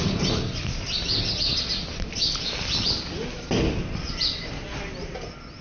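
Small birds chirping on and off, with a sharp click a couple of seconds in and a heavier thump shortly after.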